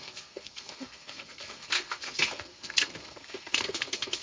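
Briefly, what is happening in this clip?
Irregular clicks, taps and scuffs from a Chesapeake Bay retriever moving about on wooden porch boards right beside the phone, mixed with phone-handling noise.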